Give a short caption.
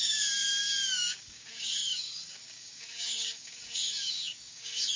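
Dental lab handpiece with a burr grinding acrylic out of a cracked oral appliance, cutting back along the crack line. It runs in about five short bursts, its high whine dipping in pitch during each cut.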